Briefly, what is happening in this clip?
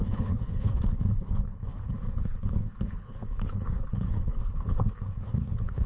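Heavy wind buffeting on the microphone with constant rattling and clattering, as from riding fast down a rough, rocky trail.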